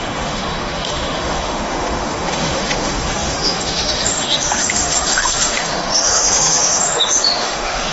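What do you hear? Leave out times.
Small stream's water running as a steady hiss.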